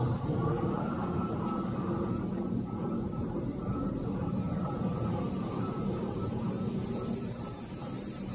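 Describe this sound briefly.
Tissue-paper rewinding machine (a kitchen towel / maxi roll rewinder) running at speed: a steady high whine over a mechanical hum.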